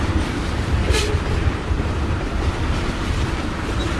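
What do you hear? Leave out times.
Loaded crude oil tank cars of a freight train rolling past, their wheels rattling steadily over the rails with a clickety-clack and a few sharp clicks.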